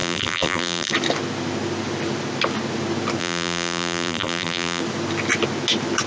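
Computer keyboard keystrokes, sparse and in small clusters, a few quick clicks at a time with pauses between, over a faint steady hum.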